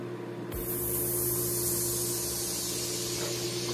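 A hiss like escaping air or a spray starts abruptly about a second in and carries on, slowly fading, over a steady electrical hum.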